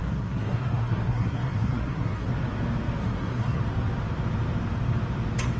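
Steady low hum with a hiss, unchanging, and one brief sharp click near the end.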